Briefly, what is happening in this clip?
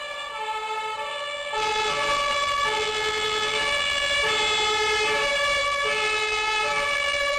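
German two-tone fire brigade sirens (Martinshorn) on passing fire vehicles, stepping back and forth between a high and a low note.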